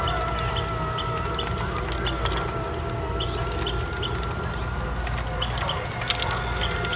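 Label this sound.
golf caddy motor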